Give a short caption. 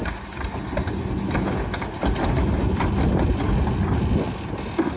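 Heil PowerTrak rear-loader garbage truck on an Autocar WX chassis running with a steady hum, while trash carts are tipped into its hopper and the load is crushed, with rumbling and banging of carts and a couple of sharp knocks.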